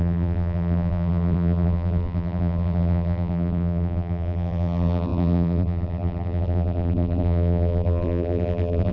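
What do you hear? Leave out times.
Kawasaki inline-four motorcycle engine under way with wind rushing past.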